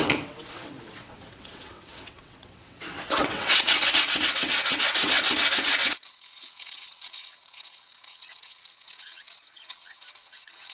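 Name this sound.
hammering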